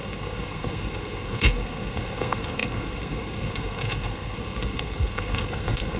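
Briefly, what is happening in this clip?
Scattered small clicks and taps of metal parts and hand tools, pliers and a small screwdriver, on a Sony TCM-450 cassette recorder's mechanism.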